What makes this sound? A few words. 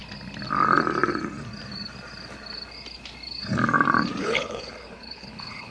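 growl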